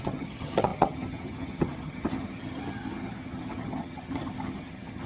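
A Torx T20 screwdriver turning out screws from a plastic dryer drum panel: a few sharp clicks, the strongest about half a second in, and small scrapes of the bit and loosening screws, over a low steady hum.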